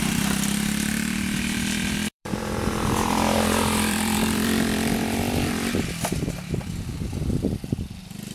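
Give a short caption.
Gio Spyder 70cc mini ATV's small single-cylinder engine running and revving up and down as it is ridden in tight circles on grass.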